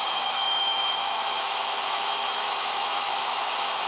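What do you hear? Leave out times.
Router motor running at full speed with a steady high whine, its bit cutting a radius profile into a wooden sanding drum.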